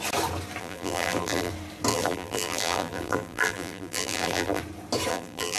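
Metal spatula scraping and stirring chicken pieces, tomatoes and spices around a metal pot, in repeated strokes about two or three a second.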